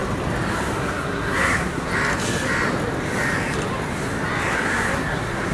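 Crows cawing repeatedly, a string of short harsh calls about one every half second to a second, over a steady low street hum.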